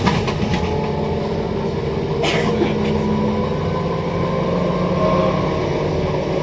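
Inside a Transperth A-series electric multiple unit under way: low rumble with the steady whine of its electric traction equipment. A few sharp clicks and rattles, the loudest about two and a half seconds in.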